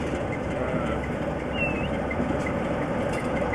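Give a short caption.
Class 47 diesel locomotive's Sulzer twelve-cylinder engine running as it hauls coaches, growing steadily louder as it comes closer and passes.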